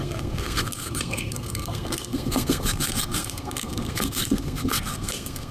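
Large kitchen knife slicing palm fruit flesh into strips on a round wooden chopping block. The blade cuts through and knocks on the wood in a run of irregular taps, a few each second.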